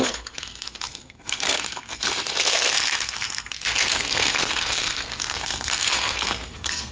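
Small clear plastic hardware bag crinkling as it is handled and opened, with a short lull about half a second in.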